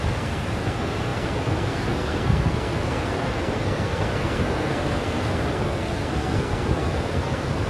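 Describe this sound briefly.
Heavy surf, big waves breaking and rushing, with a few low thumps.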